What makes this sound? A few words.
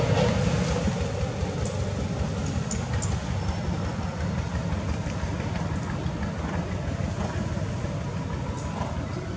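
engine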